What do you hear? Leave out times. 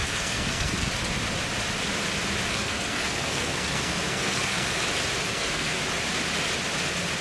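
Steady rain falling, an even hiss that does not let up, with a low rumble from a landing airliner's jet engines faint underneath.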